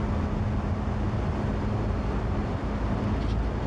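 Narrow-gauge tourist train running along the track: a steady rumbling noise with a low steady hum that fades about three seconds in.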